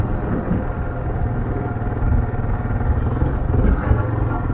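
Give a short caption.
Motorcycle engine running while riding, with low wind rumble.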